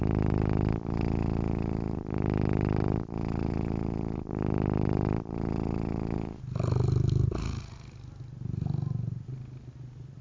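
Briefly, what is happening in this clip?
Domestic cat purring close to the microphone.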